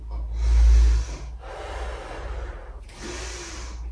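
A woman breathing slowly and deeply in and out, three long breaths with short pauses between them, as in paced yoga breathing. The first breath is the loudest and has a low rumble.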